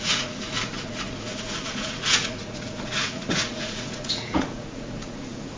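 Soft, scattered rustles and crunches of crushed cornflakes as cornflake-coated chicken pieces are handled and threaded onto a wooden skewer, over a faint steady hum.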